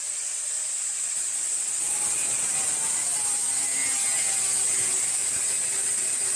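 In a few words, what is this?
angle grinder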